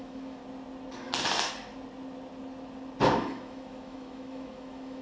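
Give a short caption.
Arc welding.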